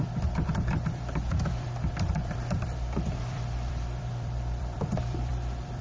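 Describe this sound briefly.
Computer keyboard keys clicking in a quick irregular run as a password is typed.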